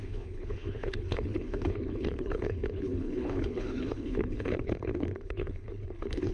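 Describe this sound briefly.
Mountain bike riding fast on a sandy dirt singletrack: a steady rush of wind buffeting the camera microphone over the rolling of knobby tyres, with frequent sharp clicks and rattles from the bike jolting over bumps.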